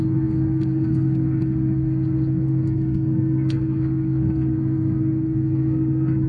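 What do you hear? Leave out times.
Steady engine and air hum inside the cabin of a Boeing 767-300ER taxiing on the ground, a deep even drone with two held tones.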